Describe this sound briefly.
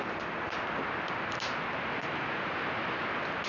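Small campfire of sticks crackling, with scattered sharp pops.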